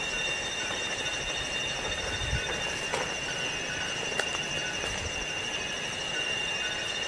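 Insects chirring steadily: a continuous high-pitched tone with a faster, rapidly pulsing trill above it. Two faint clicks come about two and a half and four seconds in.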